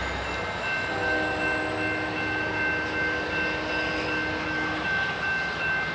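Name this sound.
passenger train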